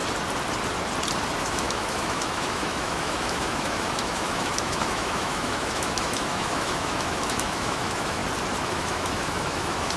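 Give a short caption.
Steady rain, with scattered sharp ticks of single drops.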